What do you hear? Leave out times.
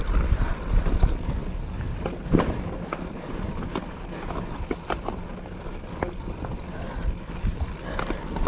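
Mountain bike ridden up a rough, rocky trail: tyres grinding over rock and gravel.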